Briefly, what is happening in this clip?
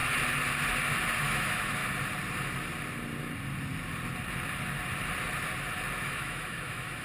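Motorcycle engine heard on board under rushing wind.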